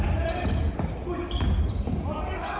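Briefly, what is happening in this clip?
Indoor basketball game in an echoing gym hall: a ball bouncing on the hardwood floor, players' shoes scuffing, and indistinct shouts and chatter from players and onlookers.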